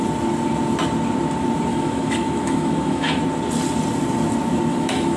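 Spatula stirring beef and sauce in a stainless steel pan, with a few light clicks of the spatula against the pan over a steady low hiss from the cooking.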